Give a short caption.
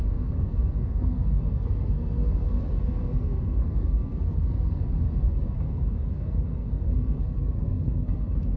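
Steady low rumble of a car's engine and tyres on the road, heard from inside the car, with a few faint clicks.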